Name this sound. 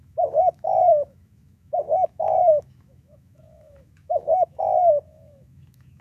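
dove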